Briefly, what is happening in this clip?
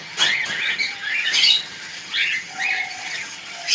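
Caged pet birds, cockatiels among them, chirping and calling over one another in quick, short notes that rise and fall in pitch.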